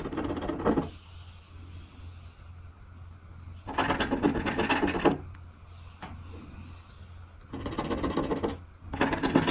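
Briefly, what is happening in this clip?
Swisslos Bingo Lotto scratch card being scratched with a small yellow disc.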